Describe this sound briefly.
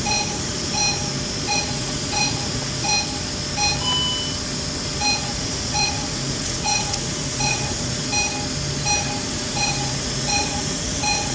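Operating-room patient monitor beeping with the patient's pulse.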